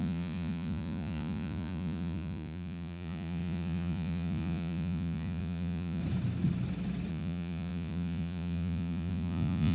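Diesel engines of an excavator and a mud-stuck dump truck running at a steady low hum, with no revving.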